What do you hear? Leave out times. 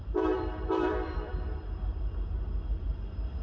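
Train horn sounding two short blasts.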